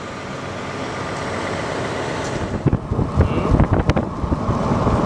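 Car driving, with a steady rush of road noise that grows louder. From about two and a half seconds in, wind buffets the microphone in uneven gusts and thumps as it is held near an open window.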